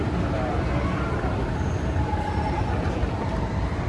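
Schindler 9300AE escalator running at its top landing, a steady mechanical rumble, with indistinct voices in the background.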